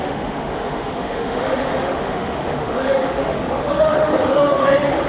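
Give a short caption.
Indistinct voices calling out from around the mat, echoing in a large sports hall over a steady background hum.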